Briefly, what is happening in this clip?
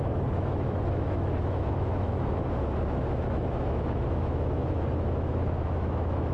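Harley-Davidson Road Glide V-twin cruising at a steady speed, its low rumble mixed with heavy wind rush on a bike-mounted camera. The sound stays steady throughout, with no shifts or revs.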